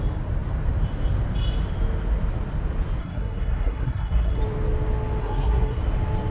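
Steady low outdoor rumble, with a faint hum that comes and goes over it.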